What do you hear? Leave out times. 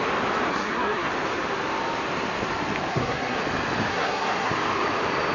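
A military convoy of Humvees and cargo trucks driving past, a steady mix of engines and tyre noise that swells several times as vehicles pass close by.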